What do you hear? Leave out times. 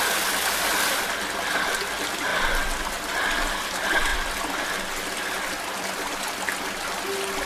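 Running, trickling water with soft swells.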